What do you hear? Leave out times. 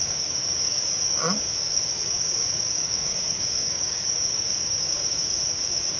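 Steady high-pitched shrilling of insects in the forest, unbroken throughout.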